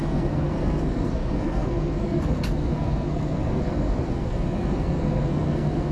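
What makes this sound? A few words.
airliner cabin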